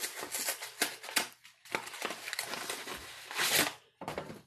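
Crinkling and rustling of a plastic MRE meal bag and the pouches inside it as a hand rummages through, with a louder rustle a little before the end.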